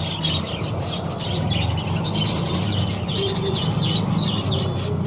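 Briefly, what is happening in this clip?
A flock of budgerigars chattering without pause, a dense mix of short high chirps and warbling calls.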